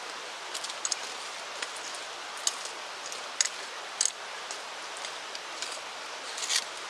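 Steady rush of river water with a wood fire crackling over it: scattered sharp pops, a couple of louder ones around the middle and a short burst of crackles near the end.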